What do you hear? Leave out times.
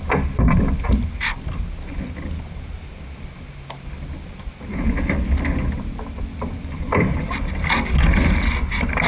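Water sloshing and lapping against a Weta trimaran's hull at low speed, with low wind rumble on the bow-mounted microphone. A few sharp knocks come from the boat.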